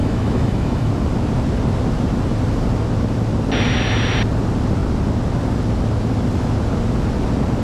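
Steady drone of the Diamond DA62's twin Austro AE330 turbodiesel engines in cruise, heard from the cockpit, with a low steady hum under even noise. A little after three seconds in, an audio channel keys open for under a second, giving a short burst of hiss with no words.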